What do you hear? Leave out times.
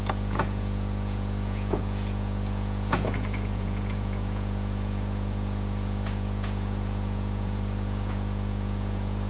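Steady electrical mains hum from the recording setup, a low buzz that does not change.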